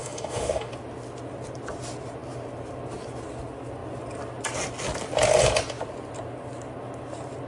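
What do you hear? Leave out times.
Screwdriver prying at a Husqvarna mower's drive wheel gear on its axle.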